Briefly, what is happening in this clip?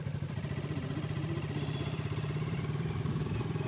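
Motorcycle engine running steadily while riding along, heard from on the bike.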